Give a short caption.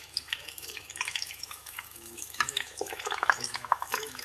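Chicharon-crumbed eggplant and chicken balls deep-frying in hot oil, a steady bubbling sizzle dense with small crackling pops, as a metal spoon stirs them in the pot.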